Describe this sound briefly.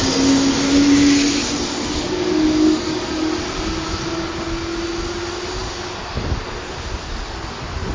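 JR Central 313-series electric train accelerating, its traction motors whining steadily up in pitch over the rumble of wheels on rail, with a few low knocks early on.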